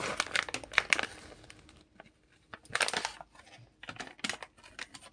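A plastic snack bag crinkling and rustling in short bursts, with a few light clicks and taps in between.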